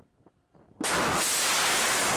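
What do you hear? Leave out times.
A missile launching from a warship's forward vertical launch cells.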